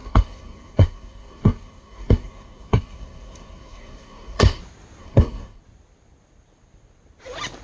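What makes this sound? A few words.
hand tool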